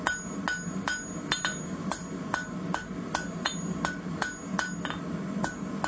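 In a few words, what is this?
hammer on anvil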